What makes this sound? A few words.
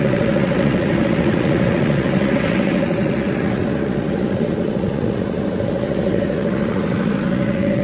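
diesel generator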